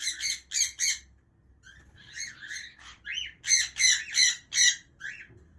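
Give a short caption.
Pet parrots squawking.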